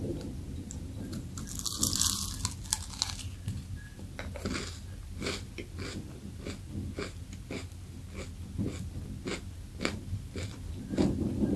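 Someone bites into a crunchy cornflake cluster bound with honey, butter and chocolate: a loud crunch about one and a half seconds in, then steady crunching as it is chewed, about two crunches a second.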